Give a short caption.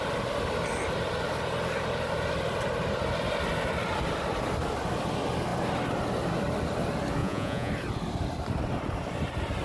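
A Kubota Neostar B2441 compact tractor's diesel engine running under load while its PTO-driven air-blast sprayer fan blows spray mist, a steady whirring drone.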